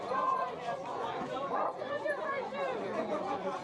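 Several people talking and exclaiming at once, overlapping voices of a small group, with an "oh my god!" near the end.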